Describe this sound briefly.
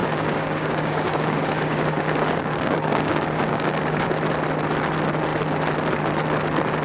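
Bass boat running at top speed: a steady, unchanging engine drone under a continuous rush of wind on the microphone.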